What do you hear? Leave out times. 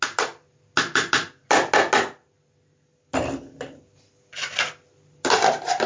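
Steel kitchen utensils being handled on a gas stovetop: a mesh strainer, a small steel cup and a pot of milk knocked and set down in a string of short metallic clinks and knocks.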